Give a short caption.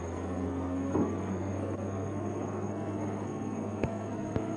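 Diesel engine of heavy earthmoving plant running steadily, with a few sharp clicks scattered through it.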